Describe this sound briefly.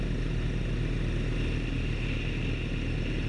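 Paramotor engine and propeller running at high revs.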